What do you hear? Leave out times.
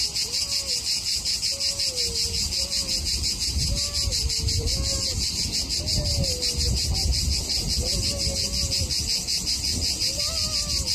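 Cicada singing: a loud, continuous high-pitched buzz made of rapid, even pulses.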